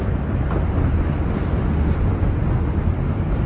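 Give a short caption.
R142 subway car running on elevated track, heard from inside the car.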